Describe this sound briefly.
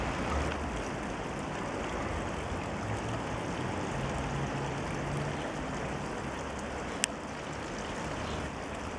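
Steady rush of running water, even and unbroken.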